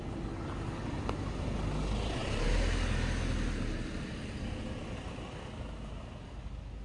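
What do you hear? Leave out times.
A vehicle passing.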